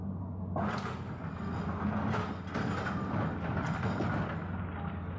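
Hydraulic excavator's diesel engine running steadily, with a loud clatter and scrape of rocks and gravel starting about a second in and fading after about four seconds as the bucket unloads into a steel dump truck bed.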